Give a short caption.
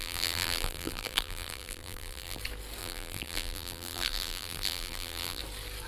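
Close-miked eating of spicy braised rabbit heads: wet chewing, lip smacks and sucking at the meat, with many small crackling clicks as the head is pulled apart and gnawed. A faint steady hum runs underneath.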